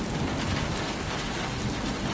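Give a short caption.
Steady rain falling through a thunderstorm.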